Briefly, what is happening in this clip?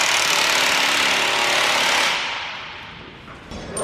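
Impact wrench running in repeated bursts on a planter's row unit hardware, each starting suddenly.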